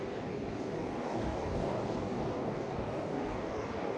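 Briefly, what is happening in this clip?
Ocean surf breaking and washing up a shingle beach: a steady rush of waves that swells and eases gently as the sets come in.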